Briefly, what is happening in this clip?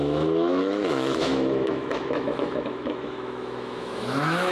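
High-performance cars, among them a BMW M4, revving hard and accelerating away with some tyre squeal.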